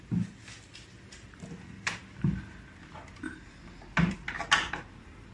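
Handling noise from a Sony portable radio cassette player: a handful of soft knocks and rubs of its plastic body as a hand moves it on the table, the loudest pair about four to four and a half seconds in.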